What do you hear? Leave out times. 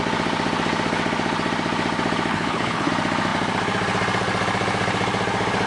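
Auto rice milling machine running steadily under load, its motor and milling drum humming with a fast, even rattle as milled grain pours from the chute.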